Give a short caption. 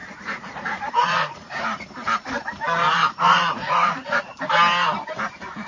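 A flock of farm poultry calling.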